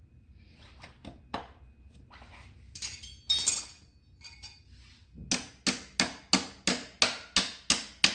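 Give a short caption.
Scattered metal clicks and clinks of a footpeg spring tool and spring being set against a motorcycle footpeg.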